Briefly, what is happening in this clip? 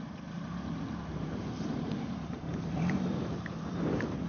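Suzuki Samurai 4x4 engine pulling at low speed through tall grass and brush, with vegetation rustling and crackling against the body and tyres.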